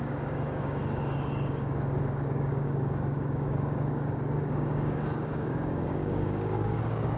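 Small motorcycle engine running at a steady cruising speed, heard from the rider's helmet with wind and road noise over it; the engine note drops a little near the end.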